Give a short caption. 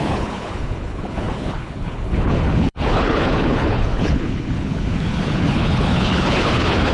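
Small waves breaking and washing up a sandy beach.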